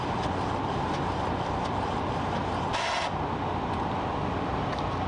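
Epson ET-3760 EcoTank inkjet printer running a photo print job: a steady mechanical whir with faint ticks and a short hiss about two and a half seconds in.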